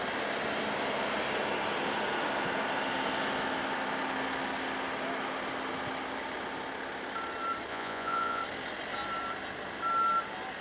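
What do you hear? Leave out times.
Jet engines of a Boeing 767-200F freighter running at taxi power, a steady rush with a faint whine.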